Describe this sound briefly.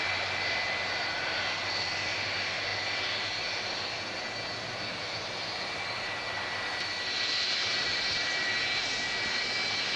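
Jet airliner engines. First a Boeing 757-200's engines run steadily with a whine on the runway.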